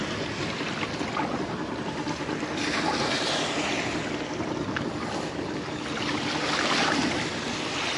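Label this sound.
wind and waves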